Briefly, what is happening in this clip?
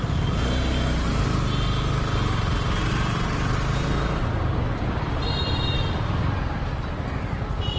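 Yamaha R15 V3 motorcycle engine running steadily while riding in city traffic, its pitch shifting slightly with the revs. Wind rushes over the microphone, and a few short high beeps of traffic horns sound now and then.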